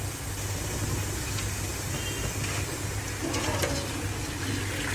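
Parboiled rice and hot cooking water being scooped out of a large pot with a plastic bowl and poured into a strainer to drain, over a steady low hum.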